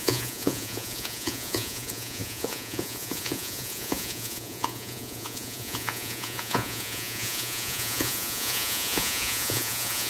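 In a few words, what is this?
stir-frying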